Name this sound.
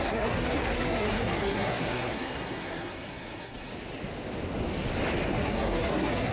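ocean surf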